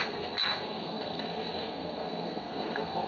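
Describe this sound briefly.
A metal spoon clinking and scraping against a small glass spice jar: a few light taps.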